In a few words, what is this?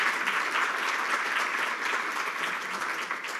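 applause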